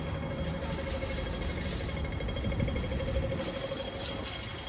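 A fast, steady mechanical rattle, pulsing rapidly and evenly, over a constant street-noise background.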